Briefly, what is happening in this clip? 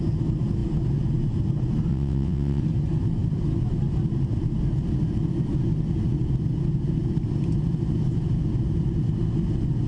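Steady cabin noise inside a Boeing 777-300ER airliner in level flight: an even rumble of airflow and GE90 engines, heaviest in the low range, with faint steady tones above it.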